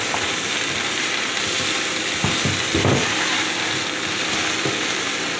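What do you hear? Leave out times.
Skinless chicken leg quarters browning and sizzling steadily in a frying pan. Metal tongs give a few short knocks against the pan as the pieces are turned.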